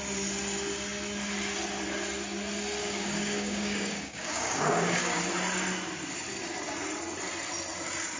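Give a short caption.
A motor runs with a steady hum.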